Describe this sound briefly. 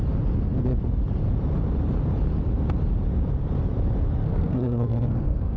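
Heavy wind rush buffeting the microphone of a camera on a moving KTM RC 200 motorcycle at road speed, with the bike's engine and road noise underneath as a steady low rumble.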